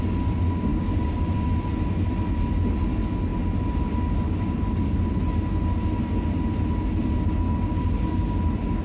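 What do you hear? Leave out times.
Passenger train running along the track, heard from the front cab: a steady low rumble of wheels on rail with a constant high whine.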